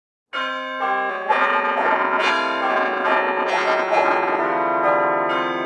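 Bell-like chimes struck one after another, a new note about every half second, each ringing on under the next. They start suddenly about half a second in.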